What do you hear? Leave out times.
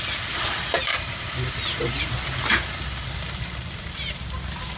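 Metal spatula scraping and clinking against a wok and a plate in short bursts of strokes with quiet gaps between, as stir-fried pork and pineapple is scooped out onto a plate.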